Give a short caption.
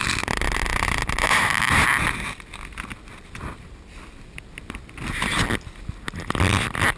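Snow crunching and scraping close to the microphone as a dog moves and noses through it.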